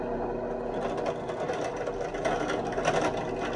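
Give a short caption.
Drill press motor running while the bit bores a hole through a knife handle scale.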